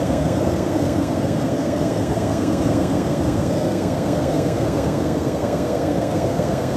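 Storm-swollen stream in flood, muddy water rushing over and around a jam of logs and branches at a small bridge. It is a steady, unbroken rush of water, heavier in the low and middle pitches.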